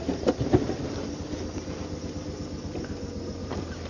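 Open safari vehicle's engine running steadily as it drives slowly along a sandy dirt track, with a few knocks and rattles from the body in the first second.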